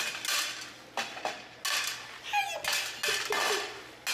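Wooden chopsticks clicking against plates and beans clattering onto plates and into glass bowls: an irregular run of sharp clicks, some close together.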